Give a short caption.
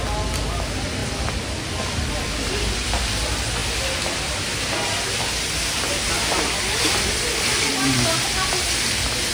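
Outdoor ambience of indistinct, faraway voices of people walking about, over a steady low rumble.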